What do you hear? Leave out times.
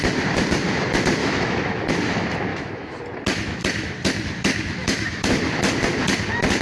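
Fireworks going off.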